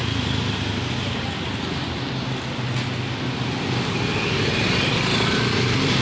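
Motor scooter engines running in street traffic, getting louder from about halfway through as a group of scooters rides close by.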